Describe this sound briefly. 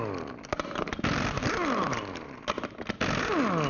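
Pneumatic impact wrench spinning off a wheel's 22 mm lug nuts one after another.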